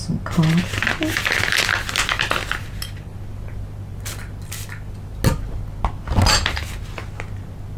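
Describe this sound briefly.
Close-miked handling of a glass perfume bottle: a quick run of light taps.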